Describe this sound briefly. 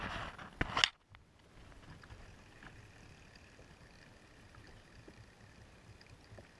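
Rubbing and knocking on the camera as it is handled.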